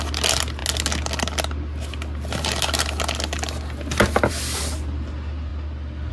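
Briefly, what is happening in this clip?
Clear plastic polybag crinkling and rustling in irregular bursts as a packaged action figure and other bagged items are handled.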